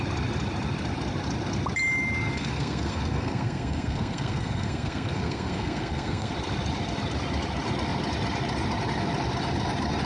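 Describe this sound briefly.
Old Hitachi diesel-electric locomotive hauling a passenger train slowly away from the station. Its engine drone grows steadily louder as it draws near and passes, with wheel clicks on the rails in the later part.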